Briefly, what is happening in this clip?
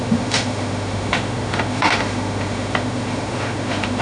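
Light, irregular clicks and ticks of a small screwdriver unscrewing the screws from a laptop's plastic bottom case, the bit and screws tapping against the plastic.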